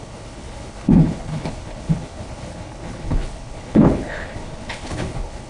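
A kitten jumping and pouncing on carpet: a few short thumps, the two loudest about half a second in and about three and a half seconds in, with lighter ones between.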